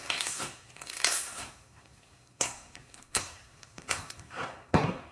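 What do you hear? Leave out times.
Hands squeezing and kneading slime packed with foam beads and crumbled chalk.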